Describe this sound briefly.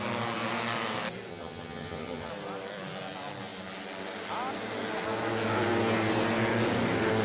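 A pack of 130 cc four-stroke underbone racing motorcycles passing at full throttle, many engines revving up and down over one another.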